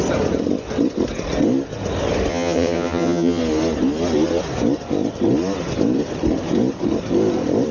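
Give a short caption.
Enduro motorcycle engine heard close up from on the bike, revving up and down over and over as the rider works the throttle through the course.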